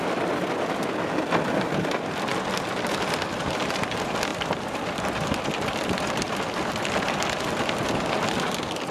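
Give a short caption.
Heavy rain pelting a car's roof and windows during a thunderstorm, heard from inside the car as a dense, steady patter.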